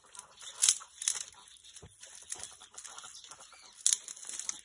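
Dry brushwood twigs rustling and crackling as they are handled and twisted into bundles for firewood, with sharp snaps about a second in and again near four seconds.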